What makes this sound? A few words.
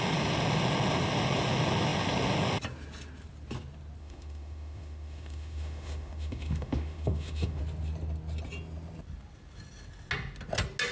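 blowtorch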